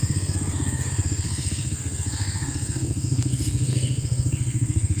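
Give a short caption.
Insects calling.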